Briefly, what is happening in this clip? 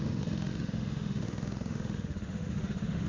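Go-kart engine running at low revs and idling with a steady, rapid low chug as the kart slows to a stop.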